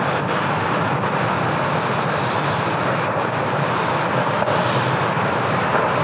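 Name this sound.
traffic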